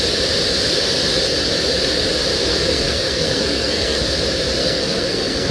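Steady machinery drone with an even hiss over it, unchanging throughout.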